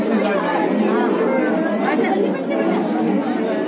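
Crowd chatter: many people talking at once, their voices overlapping continuously.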